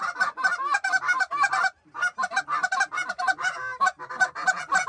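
Canada geese honking rapidly and continuously, many short calls overlapping, with a brief break about two seconds in.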